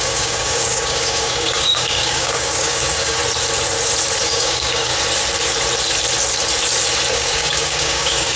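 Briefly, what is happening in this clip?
Red onion sizzling as it fries in hot oil in a pan: a steady hiss with small crackles. It is cooking until it starts to brown.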